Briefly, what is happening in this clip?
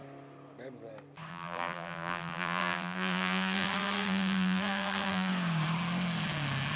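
Lada VAZ 2105 rally car's four-cylinder engine revving hard, its pitch rising and falling again and again as it is driven and shifted through the gears.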